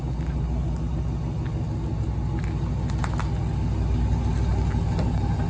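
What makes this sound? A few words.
pickup truck engine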